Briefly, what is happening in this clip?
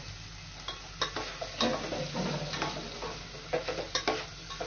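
A metal spoon stirring onions and green chillies frying in an aluminium pot, with frequent clicks of the spoon against the pot over a steady sizzle.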